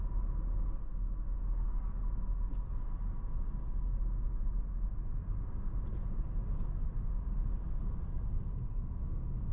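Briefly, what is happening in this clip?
A car driving along a paved road: a steady low rumble of engine and tyres that does not let up.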